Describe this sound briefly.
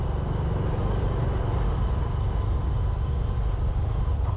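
Motorbike riding steadily along a paved road: engine and road noise under a heavy, steady wind rumble on the bike-mounted camera's microphone.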